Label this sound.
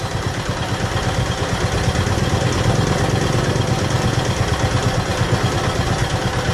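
boat engine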